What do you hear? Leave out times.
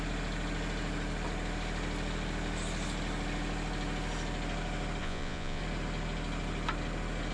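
Mahindra 1626 compact tractor's diesel engine running steadily under the backhoe work.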